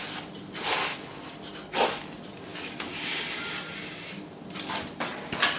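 Desiccated coconut being scraped off a wooden board into an aluminium pot of hot sugar syrup: faint rustling pours with a light knock of wood against the pot about two seconds in.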